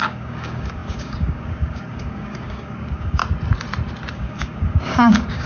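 Die-cut cardstock and foil paper strips being handled and pulled apart: faint paper rustling with a few light clicks and taps.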